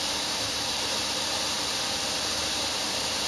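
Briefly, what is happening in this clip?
Steady machine hiss with a low hum underneath, even in level.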